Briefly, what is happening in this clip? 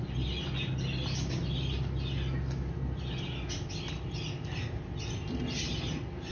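Close-miked chewing and lip-smacking of a person eating tandoori roti and chicken curry by hand.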